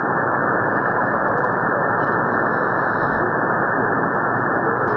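Shortwave receiver hiss: steady band noise on the 80-metre amateur band, heard through a narrow sideband filter that cuts everything above about 2 kHz.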